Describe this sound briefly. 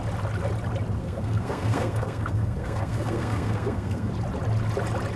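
Water churning and splashing in the wake behind a slow-moving electric boat, over a low steady hum.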